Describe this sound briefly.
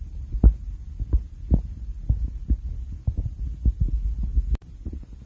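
Handling noise on a handheld camera's microphone: a low rumble with irregular soft thumps and taps.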